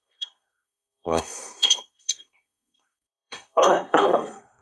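Several metallic clanks and clinks with high ringing: a heavier knock a little over a second in, a small click, then two longer clanks near the end, as metal hardware and parts on the truck bed are handled and knocked.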